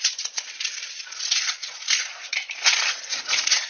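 Puffed rice cakes being broken and crumbled by hand into a bowl: dense, irregular dry crackling.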